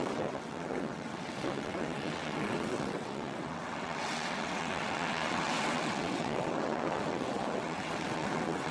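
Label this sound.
truck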